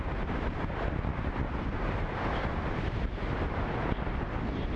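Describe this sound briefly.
Steady wind noise from air rushing over the microphone of a camera riding on a radio-controlled slope-soaring glider, with no motor sound.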